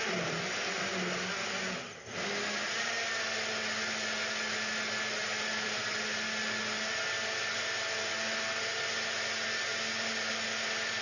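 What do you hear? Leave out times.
Countertop jug blender running at full speed, blending a smoothie of strawberries, bananas, ice and water.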